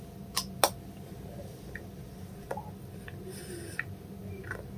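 Someone chewing a bite of a peanut chocolate bar: a few soft, scattered clicks and mouth sounds over a steady low hum.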